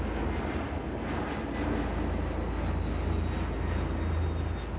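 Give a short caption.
Aircraft engine noise.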